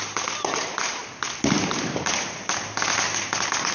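Firecrackers and fireworks going off: a rapid, irregular string of sharp pops and cracks, with a louder bang about half a second in and another about one and a half seconds in.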